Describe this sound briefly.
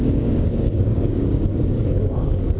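Porsche 911 Carrera S flat-six engine heard from inside the cabin under hard track driving. Its pitch climbs again and again under acceleration and falls back between pulls, over steady road and tyre rumble.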